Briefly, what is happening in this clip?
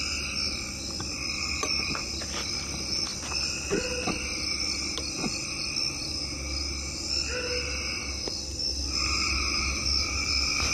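Night chorus of insects trilling steadily and high.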